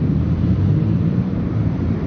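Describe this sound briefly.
Busy city road traffic: cars passing on a multi-lane street, a steady hum of engines that rises and falls as vehicles go by.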